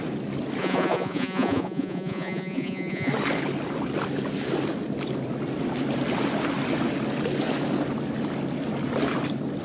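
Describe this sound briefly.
Hands kneading and mixing damp feeder groundbait in a bucket.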